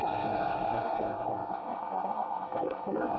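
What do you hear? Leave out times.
Underwater sound of a scuba diver's breathing through a regulator.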